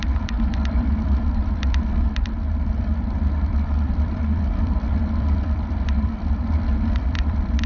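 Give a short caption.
Wind rushing over a bike-mounted GoPro's microphone at about 36 km/h, a steady low rumble with road and tyre noise beneath it, and scattered light clicks.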